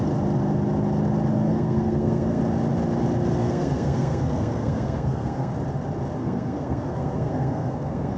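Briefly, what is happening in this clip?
2017 Camaro SS 1LE's 6.2-litre V8 running hard in fourth gear at around 3,000–4,000 rpm, heard inside the cabin under heavy road and wind noise.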